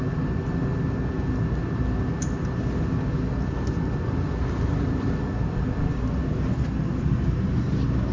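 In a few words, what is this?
machinery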